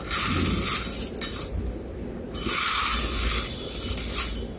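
Crispy fried sev (thin gram-flour noodles) crackling and rustling as a hand crumbles a handful and lets it fall onto a plate, in two bouts of about a second each. The dry, brittle crunch is the sign of well-fried, very crispy sev.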